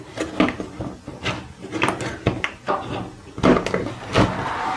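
Irregular clicks and knocks of a power plug being pushed into a power strip and things being handled, with two louder knocks about three and a half seconds in.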